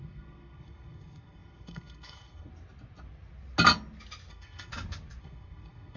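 Small clicks and knocks from a die-cast toy's metal base and wheels being handled, with one sharp metallic clink about three and a half seconds in that rings briefly.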